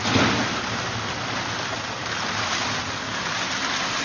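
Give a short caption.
Crushed aluminum cans clattering into a steel hopper as bags of them are emptied, and rattling up a conveyor belt. The machinery gives a steady low hum underneath, and the clatter comes in heavier surges as each bag is tipped.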